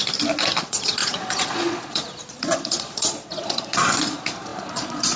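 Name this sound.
pigeon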